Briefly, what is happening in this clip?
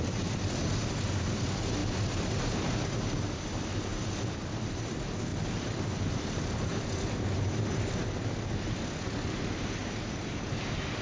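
Wind buffeting the microphone on the deck of a moving river cruise ship, over a low steady drone.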